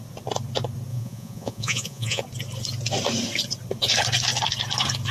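Green grape ade poured from a soft drink pouch into a plastic cup full of ice: faint splashing with scattered cracks and pops from the ice, thickening into a steadier trickle and hiss about four seconds in.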